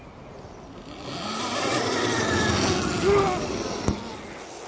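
A child's small dirt bike setting off across grass about half a second in and riding away, a faint whine over a rushing noise that builds and then eases. A single sharp click about three and a half seconds in.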